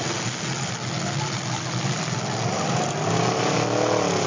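Demolition derby cars' engines running loudly together, with one engine revving up and back down from about three seconds in.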